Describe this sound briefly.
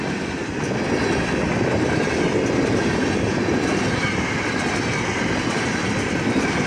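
A fast BNSF coal train passing over a grade crossing, its wheels clattering over the rails and crossing with a heavy steady rumble.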